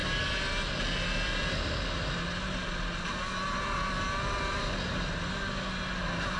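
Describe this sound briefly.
Racing kart engine heard from on board, its pitch climbing as it revs out and dropping off again several times as the kart laps the circuit, over a steady low rumble.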